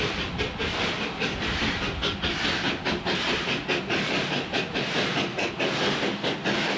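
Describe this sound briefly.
Durango & Silverton K-36 steam locomotive No. 480 arriving.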